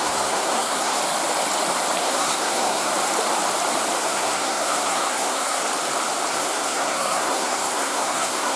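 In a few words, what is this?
stream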